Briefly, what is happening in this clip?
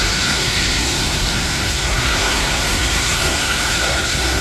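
Steady rushing background noise with a few faint steady tones running through it; no single event stands out.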